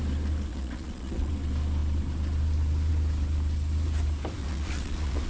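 A vehicle running with a steady low rumble, with a few faint knocks in the second half.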